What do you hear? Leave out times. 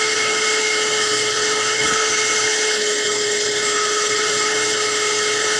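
Electric motor running continuously with a high, steady whine, its pitch wavering slightly now and then as if under changing load.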